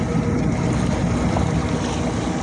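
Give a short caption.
Outboard motor of a small fishing boat running steadily at slow trolling speed, with wind noise on the microphone.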